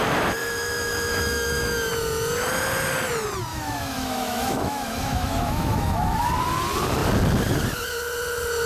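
FPV quadcopter's electric motors heard from the onboard action camera: a steady high whine that drops in pitch about three and a half seconds in, wavers low for a few seconds, then climbs back up near the end as the throttle changes. Bursts of wind rush on the microphone come and go.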